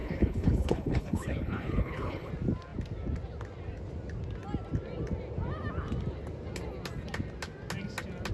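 Outdoor beach volleyball court sound: a heavy, uneven rumble of wind on the microphone, with players' voices calling out during the rally. A run of sharp clicks comes in the later part.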